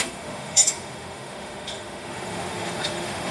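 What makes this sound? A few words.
metal tools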